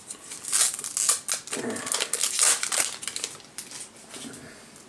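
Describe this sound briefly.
Crinkling and tearing of a trading-card pack wrapper being ripped open.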